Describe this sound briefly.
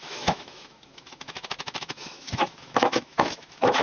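Books being pulled off a shelf and stacked into a plastic laundry basket: a quick, irregular run of knocks, taps and rustles.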